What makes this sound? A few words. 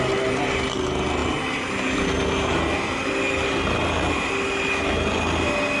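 hand mixer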